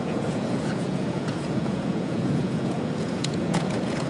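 Marker scratching on paper as an artist sketches, over a steady hall murmur. Two sharp clicks come close together near the end.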